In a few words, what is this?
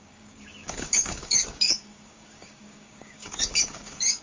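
lovebird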